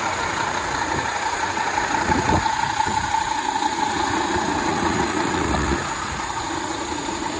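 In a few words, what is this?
truck engine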